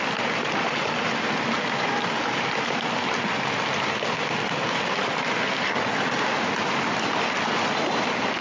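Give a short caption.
Steady rain falling on foliage and ground, an even hiss with occasional sharp ticks from single drops.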